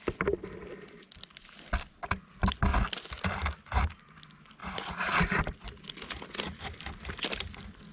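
Stray kittens chewing and crunching food close to the microphone, with irregular scrapes and knocks as one kitten noses the camera.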